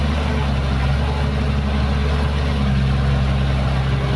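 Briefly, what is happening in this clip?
Kobelco SK200 hydraulic excavator's diesel engine running steadily as it works, digging and swinging loads of earth and rock over a dump truck.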